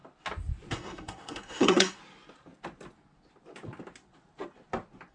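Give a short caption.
Small plastic battery-monitor display and its cable handled and pushed against a plastic instrument panel: scattered clicks, taps and knocks.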